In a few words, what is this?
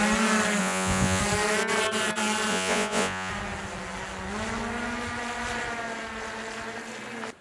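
drone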